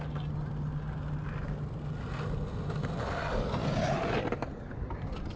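Wind rushing over the microphone and tyre noise from a bicycle rolling on a concrete path, with a steady low hum underneath. The noise swells louder between about two and a half and four seconds in.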